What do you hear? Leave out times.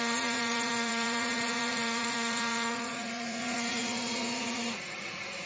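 Pneumatic air scribe buzzing at a steady pitch as its stylus chips rock matrix away from around an ammonite.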